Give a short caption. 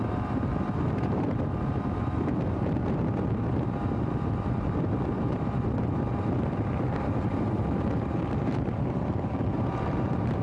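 Sport motorcycle engine running at steady cruising speed, with heavy wind rush buffeting the helmet-mounted microphone.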